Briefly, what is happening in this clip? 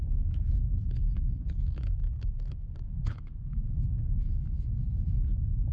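Car driving, a steady low rumble of engine and road noise.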